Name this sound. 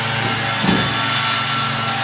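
truck bed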